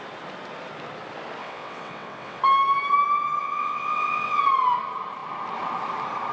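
An emergency-vehicle siren starts suddenly about three seconds in. Its pitch rises slowly for nearly two seconds, then drops, and the sound trails off.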